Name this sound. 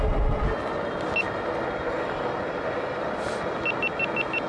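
electric bike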